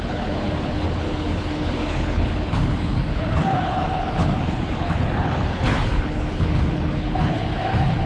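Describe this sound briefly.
A loud, steady machine-like rumble.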